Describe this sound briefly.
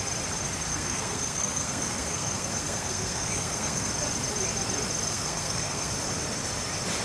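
An insect's steady high-pitched trill held at one pitch over faint background noise.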